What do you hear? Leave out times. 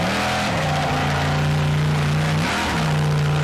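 Formula Offroad hill-climb buggy's engine run hard at high revs under full load as it climbs a steep sand slope.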